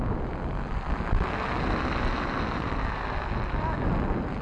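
Firefox stunt kites with a 3.3 m wingspan roaring as they sweep through the air in formation, over heavy wind buffeting on the microphone. The noise is steady and swells a little about a second in.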